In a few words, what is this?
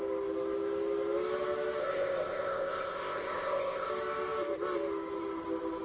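steam whistle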